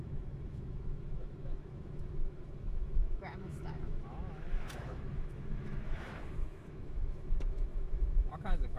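Steady low rumble of road and wind noise inside the cabin of a moving car with the driver's window down. Brief voices cut in about midway and again near the end.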